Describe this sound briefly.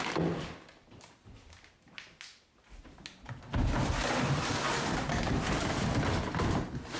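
A run of thuds and knocks from a door being handled, with rattling noise in between.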